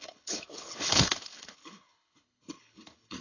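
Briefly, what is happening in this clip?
Egg-bound hen held in the hands, clucking and squawking in a string of short calls.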